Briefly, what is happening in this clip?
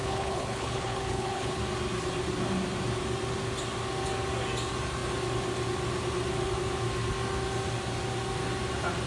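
CNC turning-milling machine cell with gantry loader running.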